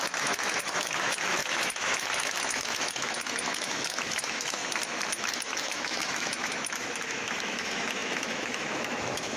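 A small group applauding with dense hand-clapping that thins out a little near the end.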